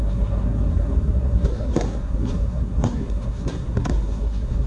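Tennis ball struck by rackets during a rally on a clay court: sharp hits about two and four seconds in, with a bounce about three seconds in, over a steady low rumble.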